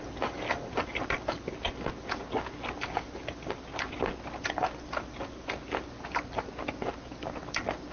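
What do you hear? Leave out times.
Close-miked chewing of a mouthful of kimchi.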